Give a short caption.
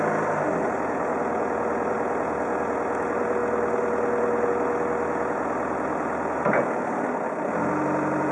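Jungheinrich DFG 425s diesel forklift engine running as the truck drives up and raises its mast, revving up and settling back several times.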